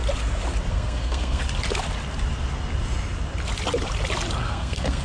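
A small hooked chub splashing and thrashing at the water's surface as it is reeled in, in a few short irregular splashes over a steady low rumble.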